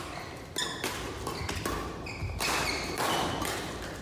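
Badminton rally: about three sharp racket strikes on a shuttlecock, with brief high squeaks of shoes on the court floor between them.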